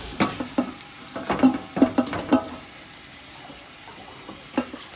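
A metal spoon knocking and clinking against a stockpot and a stainless steel bowl as boiled chicken pieces are lifted out and set down. There are a quick series of clinks in the first couple of seconds and one more knock near the end.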